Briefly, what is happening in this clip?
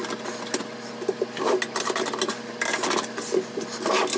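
Hands working on a desktop PC case: scattered clicks, rubbing and scraping as cables are tucked in and the side panel is fitted and screwed down.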